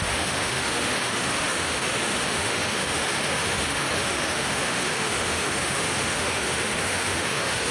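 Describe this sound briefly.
Steady rush of a waterfall cascading over rock ledges.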